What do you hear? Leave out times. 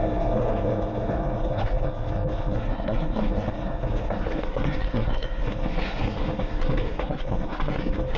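Outdoor city street noise with passing traffic, a steady low rumble and many small clicks throughout.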